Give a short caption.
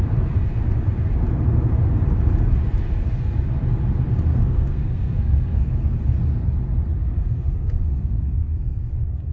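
Car road noise heard from inside the cabin.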